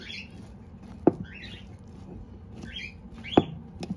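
Metal fork stirring shredded chicken, chopped vegetables and mayonnaise in a ceramic bowl: soft wet squelching strokes, with two sharp clinks where the fork strikes the bowl.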